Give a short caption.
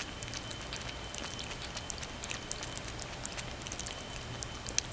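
American Shorthair kitten licking water from the metal tip of a cage-mounted water-bottle nozzle: a fast, irregular run of faint wet clicks and ticks.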